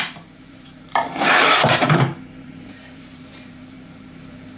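A knock, then about a second of scraping and rubbing on a wooden chopping board as chopped cooked pears are pushed off it into a blender jar.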